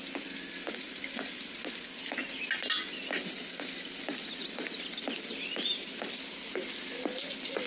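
Hard footsteps on pavement, about two a second, over a steady chirring of crickets, with an occasional short bird chirp.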